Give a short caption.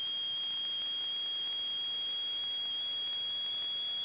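A steady, high-pitched whistling tone that creeps slowly upward in pitch, over a constant hiss.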